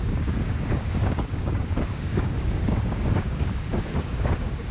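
Rushing whitewater of the Indus river around an inflatable raft, with frequent short splashes. Heavy wind rumble on the microphone runs underneath.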